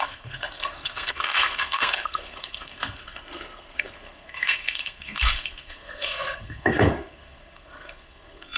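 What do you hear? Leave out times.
A person chewing food close to the microphone: irregular crunches and wet mouth clicks.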